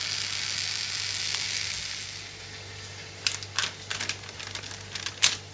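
Grilled vegetable slices sizzling on a hot cast-iron griddle pan, the hiss fading after about two seconds. Then a few sharp crinkles and taps as a slice is set down with silicone tongs on parchment paper on a baking tray.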